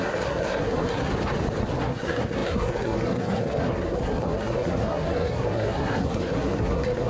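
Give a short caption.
Typhoon-force wind and heavy rain battering the microphone.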